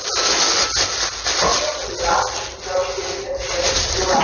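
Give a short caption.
Thin plastic bag crinkling and rustling as it is handled and unwrapped from a drink bottle, with faint voices behind it.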